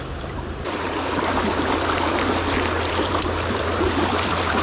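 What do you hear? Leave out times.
Small river's current running over riffles.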